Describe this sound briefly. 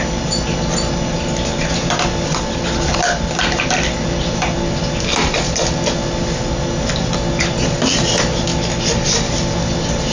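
Plastic Play-Doh tubs clicking and tapping as they are picked up and stacked on a tabletop. Light clicks are scattered throughout.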